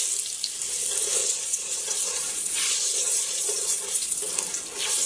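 Curry powder cooking in hot vegetable oil in a stainless steel pot, a steady sizzle as a wooden spoon stirs it.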